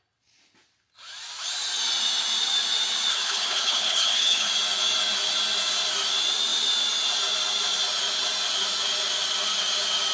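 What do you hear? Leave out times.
Handheld power drill turning a 1/2 inch tapered reamer, enlarging a pre-drilled hole in a steel truck frame.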